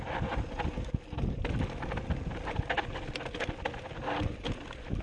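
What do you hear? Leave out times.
Mountain bike descending a dry dirt trail, its tyres rolling over dirt and the bike clattering with many short knocks over the bumps.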